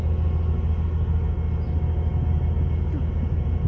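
Steady low drone of a boat's motor running as the boat passes on the river.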